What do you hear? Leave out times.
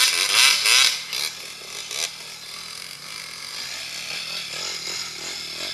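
Enduro motorcycles revving hard as riders push one after another through a muddy bog hole. The engine pitch rises and falls with each burst of throttle, in several passes with quieter gaps between.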